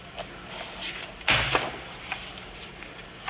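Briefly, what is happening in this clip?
Hardcover picture book being opened and its pages turned by hand: light taps and page sounds.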